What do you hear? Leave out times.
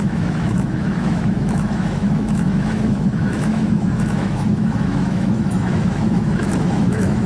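Outdoor ambience of a marching procession recorded on a handheld camera: a steady low rumble with faint, scattered high ticks.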